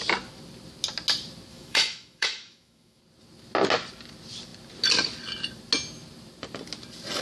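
Metal pump parts knocking and clinking as they are handled on a workbench during a mechanical seal installation: several sharp knocks a second or so apart, the loudest about one and a half seconds in, with handling rustle between them and a brief drop to silence about two and a half seconds in.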